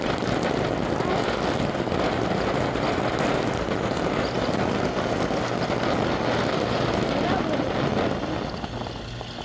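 Ground fountain firework spraying sparks with a steady hiss that fades as the fountain burns out about eight and a half seconds in.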